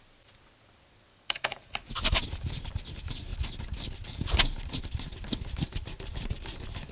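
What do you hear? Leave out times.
Small screws being driven by hand with a screwdriver into a 3D-printed plastic case, with clicking and scraping of the driver and handling of the plastic parts.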